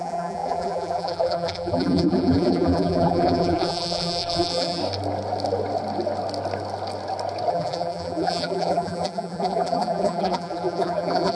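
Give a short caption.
Scuba diver breathing through a regulator underwater.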